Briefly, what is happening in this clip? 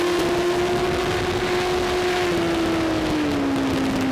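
Racing motorcycle engine at high revs, heard from on the bike. Its pitch climbs and drops again and again as it is run up through the gears and throttled off and on for corners.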